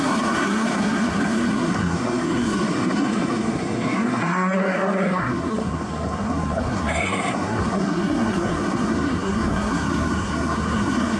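Cattle mooing twice, once about four seconds in and again near the end, over a dense steady drone.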